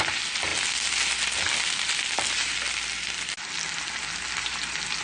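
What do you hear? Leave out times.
Vegetables sizzling in hot oil in a frying pan as they are stir-fried: a steady frying hiss that grows louder over the stretch.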